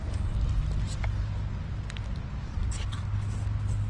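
Dry leaf litter crackling in scattered sharp crunches as a hand-held or body-worn camera moves over the forest floor, over a steady low rumble of handling and wind noise on the microphone.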